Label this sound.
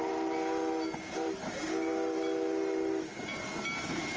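steam locomotive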